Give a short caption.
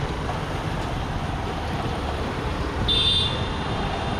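A motorcycle being ridden through town traffic: steady engine and wind noise.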